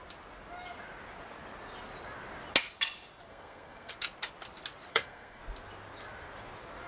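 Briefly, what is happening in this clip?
FX Indy .22 PCP air rifle, set to 18 ft-lbs, firing shot after shot from its magazine.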